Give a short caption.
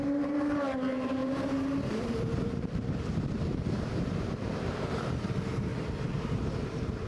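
Motorcycle riding along: wind rushing over the microphone with a steady engine hum.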